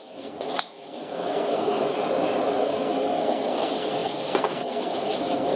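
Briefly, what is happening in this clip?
Powerful gas wok burner giving a loud, steady rush of flame while a metal spatula clanks and scrapes against the wok as fried rice is tossed.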